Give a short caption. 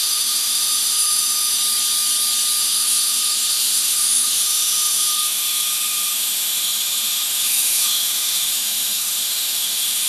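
Handheld hair dryer running steadily: an even rush of air with a constant thin motor whine, blowing over a small dog's wet coat.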